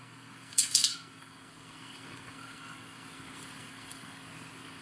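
Cotton yarn and crochet work being handled: a brief double scrape about a second in, over a steady low hum.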